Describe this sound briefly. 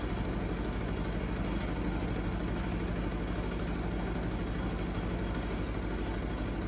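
John Deere 410E backhoe loader's diesel engine idling steadily.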